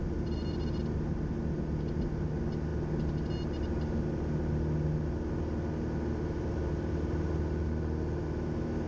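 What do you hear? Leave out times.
Grumman Tiger's four-cylinder Lycoming O-360 engine and propeller heard from inside the cockpit.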